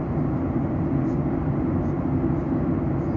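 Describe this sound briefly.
Steady cabin noise inside a Boeing 737 MAX 8 early in its descent: the drone of its CFM LEAP-1B turbofans and the rush of air past the fuselage, with a faint steady whine.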